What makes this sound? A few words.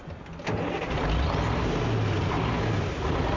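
truck engine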